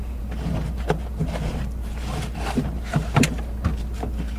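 Light knocks and clicks of kitchen items being handled, scattered irregularly, the sharpest a little over three seconds in, over a steady low hum.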